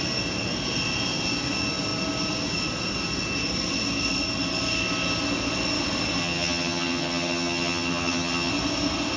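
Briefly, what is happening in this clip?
Low, steady rumble of an airliner cabin.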